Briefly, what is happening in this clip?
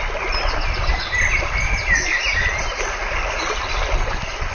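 Running stream with small birds chirping and twittering over it in short, scattered calls.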